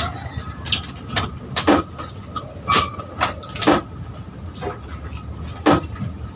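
Close-up eating noises from people eating by hand: chewing and lip-smacking heard as irregular sharp clicks and smacks, about eight in all, with a longer gap about four and a half seconds in.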